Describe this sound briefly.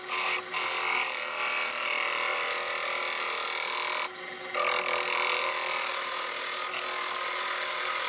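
Wood lathe spinning a wooden plate blank while a turning gouge cuts its face: a steady hiss and rasp of shavings peeling off over the lathe motor's steady hum.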